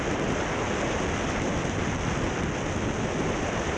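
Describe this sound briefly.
Freefall airflow rushing over a skydiving camera's microphone: a loud, steady wind rush with no letup.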